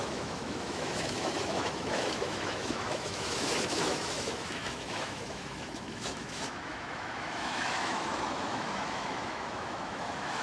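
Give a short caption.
River waves washing and splashing against stone embankment steps, with wind on the microphone.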